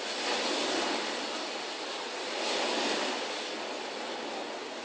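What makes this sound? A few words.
noise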